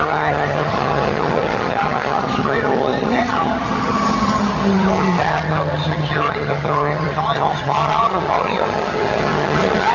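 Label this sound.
race car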